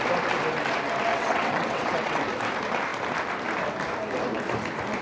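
Audience applauding, a dense patter of many hands clapping with voices mixed in, easing a little near the end.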